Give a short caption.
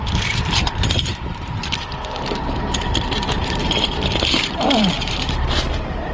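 Steel recovery chains clinking and rattling as they are handled and laid out, in repeated short metallic clinks over a steady low rumble.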